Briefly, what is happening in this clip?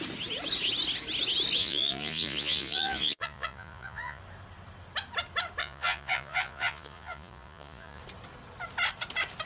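Gambel's quail chicks peeping continuously, many short high thin notes overlapping, with a few soft low calls from the adults.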